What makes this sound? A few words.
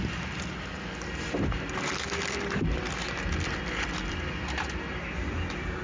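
knocking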